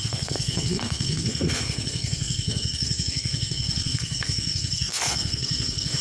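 A single air rifle shot, one sharp crack about four and a half seconds in, over steady insect chirping.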